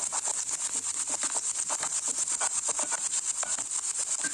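A spatula scraping back and forth in a nonstick kadai in quick repeated strokes, stirring cashews and raisins that are frying in ghee, over a steady sizzling hiss.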